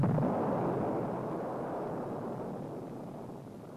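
Launch of a four-stage solid-fuel Blue Scout rocket: the motor's noise starts abruptly at full loudness at ignition and liftoff, then fades steadily as the rocket climbs away.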